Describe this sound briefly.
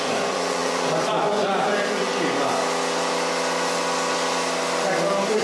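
Stihl electric pressure washer running steadily, its pump motor humming with the hiss of the water jet as it sprays a slatted floor.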